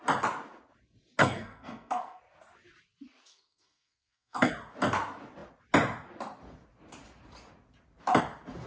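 Table tennis serves with a Stiga paddle: sharp clicks of the paddle hitting the ball and the ball bouncing on the table, in about five quick clusters of two to four clicks.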